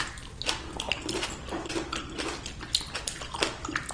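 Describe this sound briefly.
Red grapes being bitten off the bunch and chewed close to the microphone: a dense, irregular run of crisp pops and wet mouth sounds.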